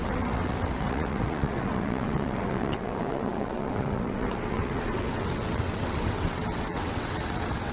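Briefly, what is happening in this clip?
Steady car and road-traffic noise.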